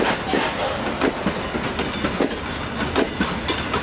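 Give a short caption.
Freight train wagons rolling past: a steady clatter of steel wheels over the rail joints, with many short clicks and knocks throughout.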